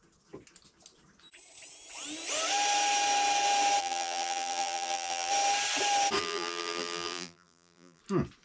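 Power drill drilling mounting holes for a chainsaw holder on a snowmobile. The drill spins up with a rising whine and runs steadily for about three and a half seconds. About six seconds in it drops to a lower pitch, and it stops about a second later.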